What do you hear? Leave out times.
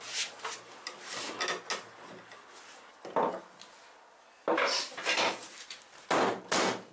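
Irregular wooden knocks and clunks as wooden blocks and hand tools are handled, set down and knocked on a wooden workbench, some in quick clusters.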